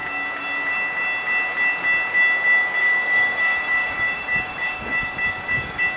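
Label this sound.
crossing bell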